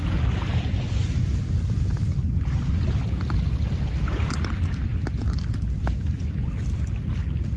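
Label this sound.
waves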